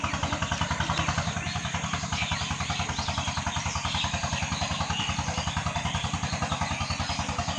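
A small engine idling steadily with an even, fast pulse.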